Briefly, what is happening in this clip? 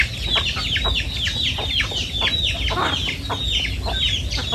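Free-range chickens calling.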